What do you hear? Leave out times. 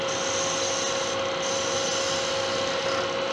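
Laguna wood lathe running with a steady hum while a turning tool takes light pull cuts on a spinning deer-antler pen blank. The cutting gives a scraping hiss that comes and goes in several passes.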